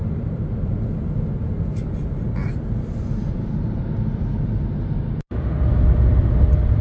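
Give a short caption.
Steady road and engine noise of a car driving, heard from inside the cabin.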